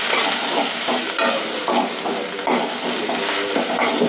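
Broad beans, onion and masala powder sizzling in hot oil in a kadai as a steel ladle stirs and tosses them. The ladle knocks against the pan sharply three times.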